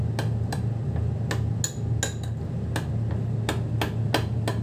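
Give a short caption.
Metal spoon clinking against a small bowl as a creamy mayonnaise and vegetable mixture is stirred.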